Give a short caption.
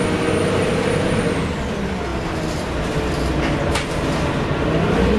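Cabin sound of a 1990 Gillig Phantom transit bus under way, its Cummins L-10 diesel driving through a Voith D863.3 automatic transmission. The engine note climbs steadily as the bus gathers speed.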